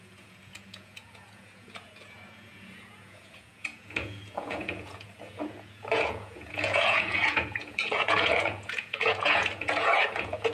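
A metal spoon scraping thick ground coconut paste into a pressure cooker pot of chickpeas and water, clinking against the metal pot and stirring the liquid. Faint at first, it grows louder and busier from about three and a half seconds in, with many sharp clinks.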